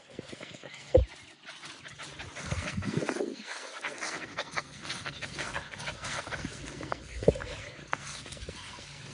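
An Australian Shepherd puppy panting faintly and scampering in the grass at a person's feet, with light rustling and two short soft knocks, one about a second in and one later on.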